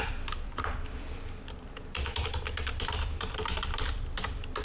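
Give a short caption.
Typing on a computer keyboard in several quick bursts of keystrokes, with short pauses between them.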